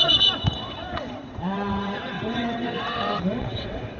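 A referee's whistle blown in three short, sharp blasts in quick succession, stopping play, over the shouts of a football crowd.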